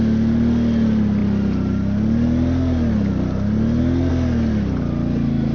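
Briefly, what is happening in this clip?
ATV engine, heard from the quad carrying the camera.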